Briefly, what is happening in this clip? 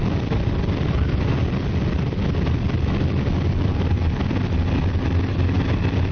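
Rans Coyote ultralight's engine and propeller running at low power during the approach and landing, heard from the cockpit with a steady rush.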